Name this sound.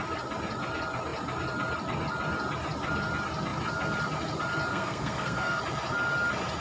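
reversing alarm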